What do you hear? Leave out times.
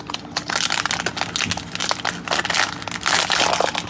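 Plastic wrapper of a baseball card fat pack crinkling and tearing as it is ripped open and handled, a dense run of irregular crackles.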